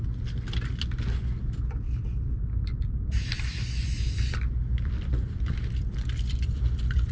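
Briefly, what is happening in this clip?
Aerosol spray-paint cans: several short hissing bursts of spray, mixed with quick metallic rattling and clicks of the can's mixing ball and of the cans being handled, over a steady low rumble.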